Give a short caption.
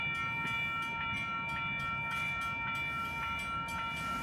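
Diesel freight locomotive horns sounding long multi-note chords, over the rumble of locomotives and cars passing close at a grade crossing. The chord breaks off and changes pitch abruptly several times.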